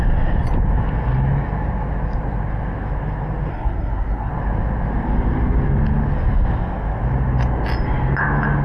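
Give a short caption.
Wind rumbling over the microphone high on a steel tower, with a low hum coming and going.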